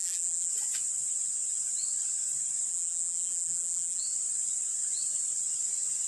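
Steady high-pitched drone of insects in riverside forest, with a few short rising chirps every second or two.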